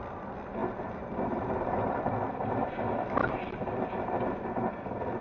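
Road and engine noise inside a car driving on a snow-covered road, growing louder and rougher from about half a second in until near the end, with scattered knocks and one sharp click near the middle.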